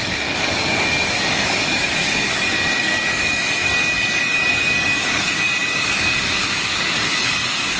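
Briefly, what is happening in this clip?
English Electric Lightning's twin Rolls-Royce Avon turbojets running at taxi power: a steady jet roar with high whining tones that drift slowly up and down in pitch.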